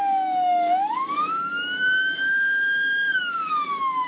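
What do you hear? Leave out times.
Ambulance siren wailing, heard from inside the ambulance.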